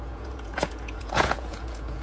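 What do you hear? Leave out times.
Small package being opened by hand to get at a USB-C cable: scattered short clicks and crinkles of the packaging.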